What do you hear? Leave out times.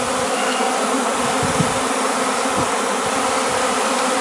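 A swarm of honey bees in flight, many wings making one steady, droning hum that swells slightly over time. A few faint knocks come through now and then.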